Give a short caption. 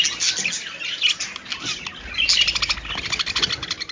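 A colony of budgerigars calling all at once: a continuous, dense chatter of short, high chirps and squawks from many birds.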